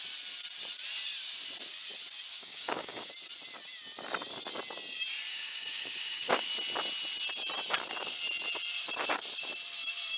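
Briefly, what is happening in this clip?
Angle grinder cutting through the steel wall of an empty LPG gas cylinder: a loud, steady high-pitched grinding screech, the motor's whine shifting in pitch through the cut.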